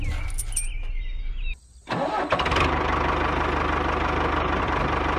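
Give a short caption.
Tractor engine running steadily.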